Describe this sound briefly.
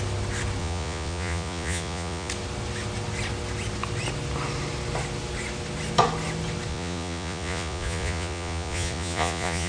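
Guitar string being worked by hand through a removed ATV brake line to clear a partly jammed passage: faint scattered ticks and rubbing of the wire in the hose, over a low steady hum.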